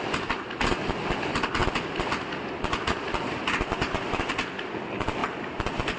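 160-shot aerial fireworks cake firing in rapid succession: a dense, continuous run of launches and bursting cracks, several a second.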